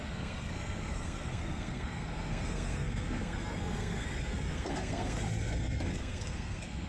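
Steady rumble of road traffic passing close by, with a short clatter about five seconds in.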